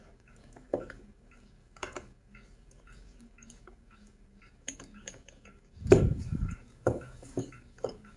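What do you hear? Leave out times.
Plastic magnetic sticks and balls of a construction toy clicking and clacking as pieces snap together and are set down on a table: scattered sharp clicks.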